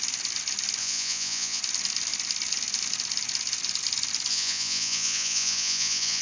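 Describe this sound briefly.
Homemade model truck running: a steady, high-pitched mechanical whir with a fast, fine rattle and no pauses.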